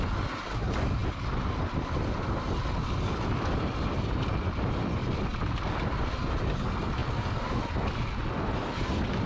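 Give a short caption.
Electric dirt bike riding a dirt trail at speed: wind buffeting the microphone and tyre rumble over the dirt, with a thin, steady whine from the electric motor.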